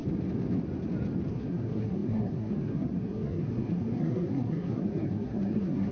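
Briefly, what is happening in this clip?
Cabin noise of an Airbus A320 on its takeoff roll: the steady, loud rumble of the jet engines at takeoff power and the runway under the wheels, deep and even throughout.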